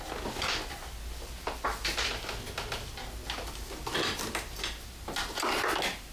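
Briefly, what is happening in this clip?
Trailer wiring harness being pulled through a motorcycle's frame and body panels: scattered scraping, rustling and light plastic knocks.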